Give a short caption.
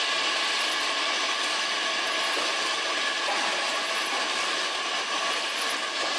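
Industrial machinery running steadily: a loud, even whir carrying several steady tones.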